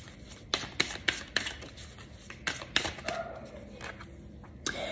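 A deck of oracle cards shuffled by hand: a quiet, irregular run of short card flicks and taps.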